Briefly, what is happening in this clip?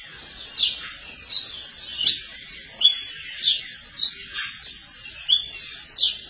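Flock of yellow-billed cardinals calling while feeding.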